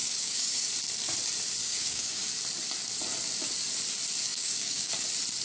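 Bacon strips frying in a small nonstick pan on a gas burner: a steady high sizzle with a few faint clicks as the strips are turned with a plastic spatula.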